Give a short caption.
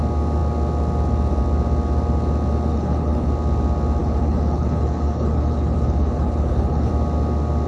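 Outdoor condensing unit of a 2013 Carrier Sentry central air conditioner running steadily: a deep, even hum with a few steady higher tones over a rushing fan noise.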